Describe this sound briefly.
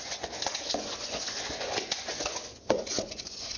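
Utility knife cutting through corrugated cardboard on a tabletop: a long, rasping scrape in several long strokes with brief pauses between them.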